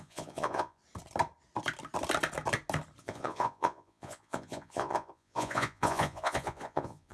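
Speed Stacks sport-stacking cups clacking and sliding as they are rapidly stacked up and down on a stacking mat in 3-6-3 runs: fast bursts of plastic-on-plastic clatter with short pauses between attempts.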